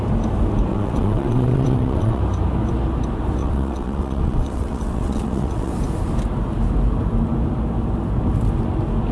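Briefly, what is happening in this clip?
Steady road and engine noise inside a car's cabin as it speeds up onto a highway.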